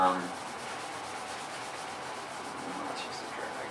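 A brief vocal sound right at the start, then a steady hiss of background noise in the recording, with a few faint small sounds about two and a half seconds in.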